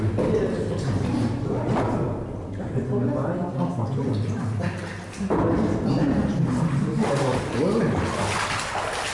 Using a boat in a flooded underground mine. A friend is going naked in a 11°C water, level is 1,50 meter high, he's searching a boat docked 200 meters more far.
Ottange, France